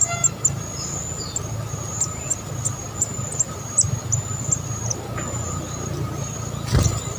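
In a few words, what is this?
insects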